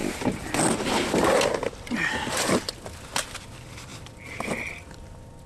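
Handling noise while a hooked white perch is reeled up through an ice hole on a short ice-fishing rod: rustling of heavy winter clothing with irregular clicks and knocks from the reel and rod. Two brief high squeaks, one a little past two seconds in and one near the end.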